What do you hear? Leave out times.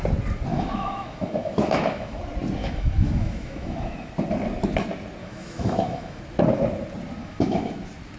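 Padel rally.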